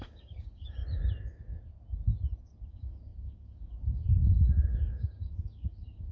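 Wind buffeting the microphone in uneven gusts, strongest about two-thirds of the way through, with small songbirds chirping and trilling throughout.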